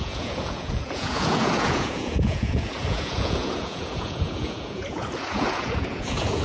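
Sea waves washing onto a sandy beach: one surge of surf builds and falls away about half a second in, and another comes near the end. Wind buffets the microphone throughout, with one sharp thump about two seconds in.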